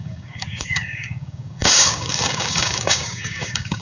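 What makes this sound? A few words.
air gun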